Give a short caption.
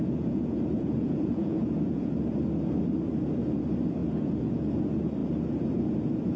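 Steady cabin noise inside a Boeing 737-700 on approach with its flaps extended: an even, low rush of engines and airflow that does not change.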